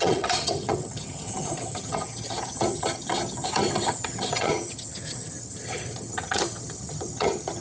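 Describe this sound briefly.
Hand tools and a plastic engine shroud being handled while its bolts are started and tightened with a socket wrench: scattered metallic clicks, knocks and clatter, with runs of quick ticks.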